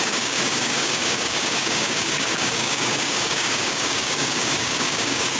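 Waterfall pouring into a pool: a steady, even rush of falling water, with one small click about two and a half seconds in.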